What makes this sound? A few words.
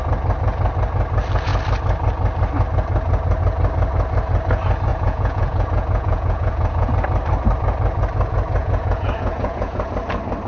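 boat engine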